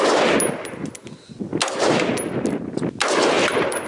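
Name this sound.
rifle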